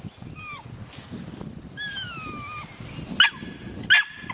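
Cirneco dell'Etna whining: several high-pitched cries that slide down in pitch, then two short, sharp yips close together about three and a half seconds in.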